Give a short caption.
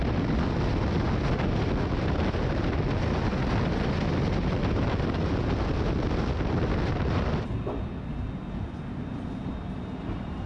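Indian Railways express train heard from the doorway of its coach.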